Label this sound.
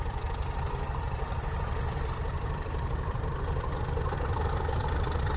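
diesel locomotive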